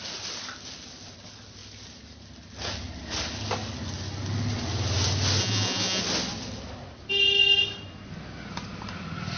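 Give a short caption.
Plastic packaging crinkling as a speaker is unwrapped, later paper rustling as the manual is handled.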